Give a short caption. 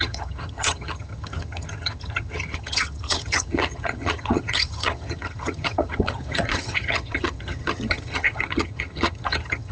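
Close-miked chewing of raw yellowtail sashimi with fresh vegetables: wet, crunchy mouth sounds with many small clicks.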